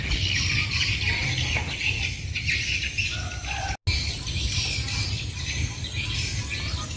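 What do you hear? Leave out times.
Outdoor ambience of birds chirping and insects calling, a dense high-pitched chatter.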